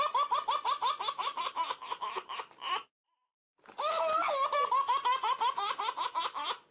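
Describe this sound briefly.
High-pitched, childlike laughter: two long fits of rapid giggling.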